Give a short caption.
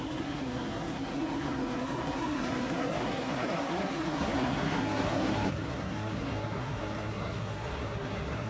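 Fire trucks' diesel engines running steadily: a loud, continuous drone with a constant hum.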